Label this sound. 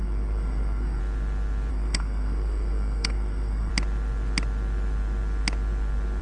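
computer mouse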